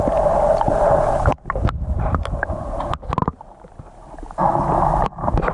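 Muffled underwater noise from a camera held submerged in a pool: a low rumble with gurgling and many small knocks and clicks as the camera moves, dropping away for about a second past the middle.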